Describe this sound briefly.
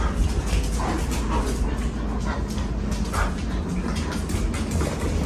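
A yellow Labrador, a German Shepherd and an Australian Shepherd puppy play tug-of-war over a rope toy on a hard floor. There is busy scuffling with many short ticks of claws and paws, and now and then a brief dog sound.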